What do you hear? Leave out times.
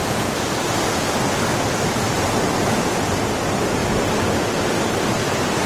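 Ocean surf breaking and washing over rocks and boulders, a loud, steady rush of water.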